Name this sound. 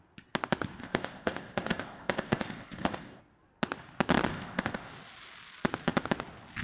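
fireworks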